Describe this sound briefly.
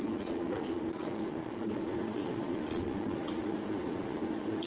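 Fingers mixing rice and curry on a steel plate.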